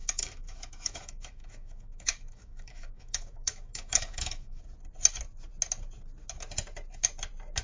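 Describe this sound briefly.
Irregular light metal clicks and taps as a hemostat holding a small bolt is worked inside an aluminium rifle handguard, trying to start the bolt of a rail section.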